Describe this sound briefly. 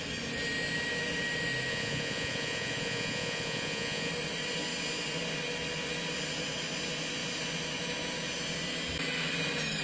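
Benchtop drill press motor running steadily while its 5 mm bit mills out the inside of a block of XPS foam.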